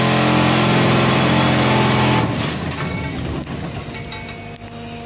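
Excavator-mounted hydraulic vibratory plate attachment driving a steel pipe pile with a loud, steady hum. It shuts off suddenly about two seconds in, leaving the quieter sound of the excavator's engine and hydraulics.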